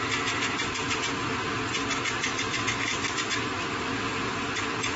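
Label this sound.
paintbrush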